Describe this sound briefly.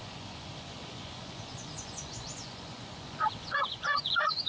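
Turkey yelping.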